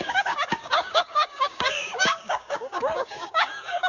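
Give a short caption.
Several people laughing hard together in quick, repeated bursts of laughter.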